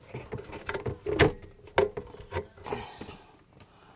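Irregular crackling and rustling clicks from a faulty microphone cable, heard through a channel of an Alto AMX-140 mixer. The noise comes from a poor contact in the cable, not from the mixer.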